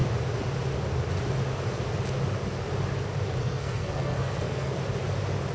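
Sailing yacht's inboard engine running steadily as a low drone, under wind noise on the microphone and rushing water.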